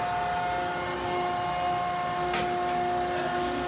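Steady hum of the apple press's hydraulic pump motor running, with a constant whine, and a single click about two and a half seconds in.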